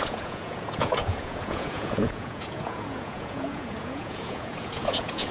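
Steady high-pitched insect buzz, with a few faint clicks and rustles scattered through it.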